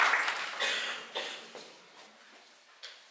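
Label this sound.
audience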